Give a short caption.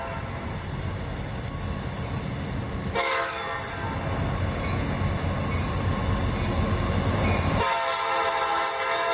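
Freight locomotive's air horn sounding for a road crossing.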